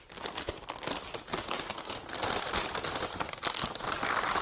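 Brown kraft-paper gift bag crinkling and rustling as it is opened by hand, a dense run of quick crackles that grows a little louder near the end.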